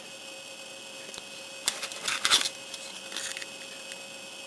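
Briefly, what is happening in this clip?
Small plastic model-kit parts being handled and pressed together.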